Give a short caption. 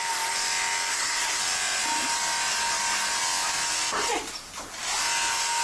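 Electric dog-grooming clippers running with a steady high-pitched hum as they are passed over a cocker spaniel's coat.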